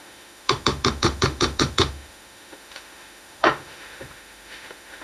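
A stick blender rapped against the crock pot, seven quick knocks at about five a second, then one more knock about a second and a half later. This is the usual tap to shake soap batter off the blender.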